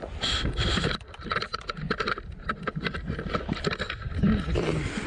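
Rustling and handling noise on the camera's microphone, a dense run of irregular scrapes and knocks as gear is handled, over a steady low rumble of wind on the microphone.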